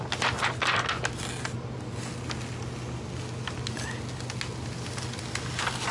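Clear plastic foil carrier sheet crinkling as it is peeled off a T-shirt after heat-transferring foil onto the fabric. The crinkling comes in short bursts about half a second in and again near the end, over a low steady hum.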